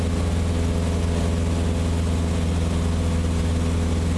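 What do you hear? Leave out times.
Light single-engine propeller plane's piston engine running steadily in flight, heard from inside the cabin: a deep, unchanging drone with a hiss of rushing air over it.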